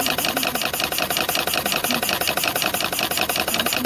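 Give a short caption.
Bing model steam engine running fast: the single-cylinder horizontal engine gives a rapid, even beat with light mechanical clatter.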